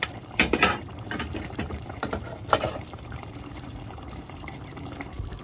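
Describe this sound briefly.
Pot of curry chicken feet simmering with a steady low liquid sound, broken by a few clusters of sharp clicks and knocks.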